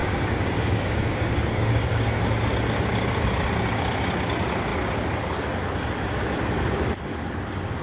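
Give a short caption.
Detroit Diesel Series 60 diesel engine of a 2005 Freightliner Columbia tractor idling steadily, heard close to the open engine bay while the truck builds air pressure.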